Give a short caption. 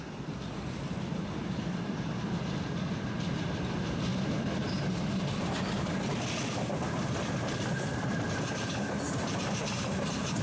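Vienna U4 U-Bahn train wheels running over a double track crossover: a loud, steady running noise broken by repeated clicks as the wheels pass the switch frogs and rail joints.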